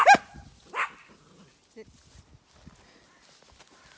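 A small herding dog barking sharply a couple of times in the first second, then falling quiet.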